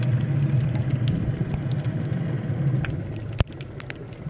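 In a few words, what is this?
scuba bubbles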